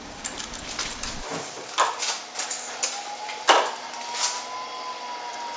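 Light metallic clicks and knocks from hand-handling a lathe's compound slide while setting it to the taper angle, the loudest knock near the middle. A low hum stops about one and a half seconds in, and a faint thin tone follows.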